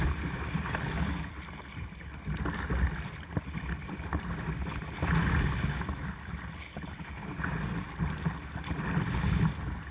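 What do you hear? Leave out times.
Choppy sea splashing and washing over the bow of a sea kayak, with wind buffeting the microphone.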